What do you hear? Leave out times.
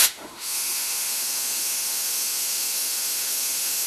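Flex-shaft drain cleaning machine spinning its cable inside a floor drain, a steady high whirring hiss against epoxy that has hardened in the pipe. It cuts out briefly several times, and there are several louder, rougher spells.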